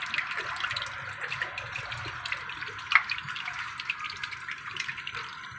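Sanyo AQUA top-load washing machine draining its tub: water trickling and dripping away through the drain, with many small drips over a steady hiss.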